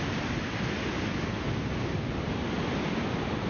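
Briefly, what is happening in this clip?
Ocean surf washing onto a sandy beach, a steady loud roar of breaking waves with wind buffeting the microphone.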